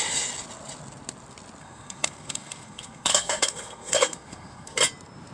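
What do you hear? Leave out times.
Wood campfire crackling with scattered sharp pops, overlaid by short bouts of metal-and-crockery clinking and clattering from cookware and utensils being handled.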